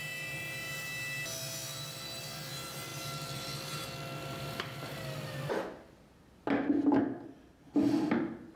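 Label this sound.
table saw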